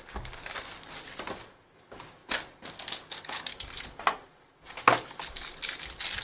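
Plastic wrapping on a trading-card box and packs crinkling and tearing as they are opened by hand, in irregular crackly bursts with a few sharp taps.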